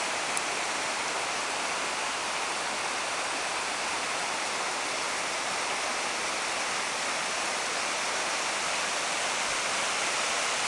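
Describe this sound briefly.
Swollen creek in flood, its fast muddy water rushing steadily over the bank and into the flooded field.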